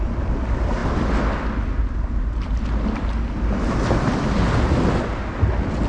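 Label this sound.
waves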